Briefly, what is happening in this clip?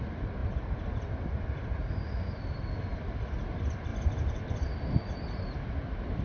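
Strong wind buffeting the microphone in gusts.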